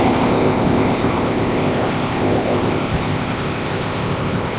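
River rapids rushing, a steady noise of whitewater pouring over rocks.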